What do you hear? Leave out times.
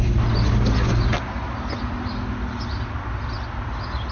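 Truck engine running steadily with a low hum, heard from the cab.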